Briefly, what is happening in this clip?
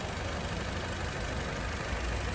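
Wuling Cortez engine idling steadily, heard up close in the open engine bay.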